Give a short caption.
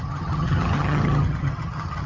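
GMC Toroflow DH478 V6 diesel running through 3-inch straight pipes, revving up and easing off in several surges as the truck pulls another truck on a tow strap.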